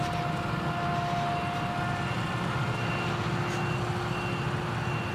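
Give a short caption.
Claas Jaguar 970 self-propelled forage harvester with its MAN V8 engine running steadily under load while chopping sorghum, several steady whining tones over a deep engine rumble.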